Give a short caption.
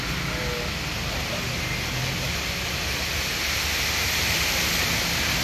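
Steady rushing noise of floodwater running along a city street, mixed with motorbike and tuk-tuk traffic wading through it.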